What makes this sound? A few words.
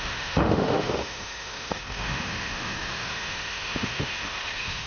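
skis on snow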